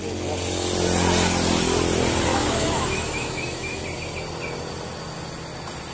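Motor vehicle passing close by on the road, its engine rising to a peak about a second in and then fading, over a steady low engine hum.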